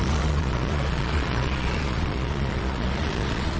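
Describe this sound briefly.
Busy city road traffic: a steady stream of vehicles passing one after another, engine hum and tyre noise rising and falling with each pass.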